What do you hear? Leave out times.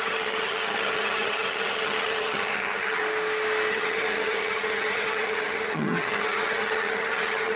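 Steady whooshing air noise, as from a fan, with a constant mid-pitched hum under it.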